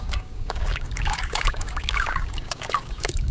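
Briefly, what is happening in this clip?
Water sloshing, trickling and splashing irregularly as hands wash whole fish in a plastic basin.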